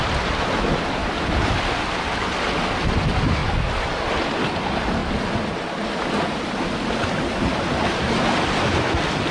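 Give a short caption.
Sea surf washing against a rocky cliff shore, with wind buffeting the microphone in a few gusts.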